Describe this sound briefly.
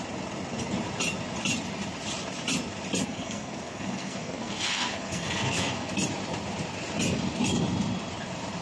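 Freight train of rail tank wagons rolling past.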